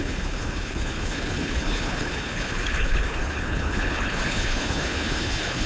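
Wind buffeting a body-worn action camera's microphone in a steady low rumble, with the hiss of breaking surf washing up the beach.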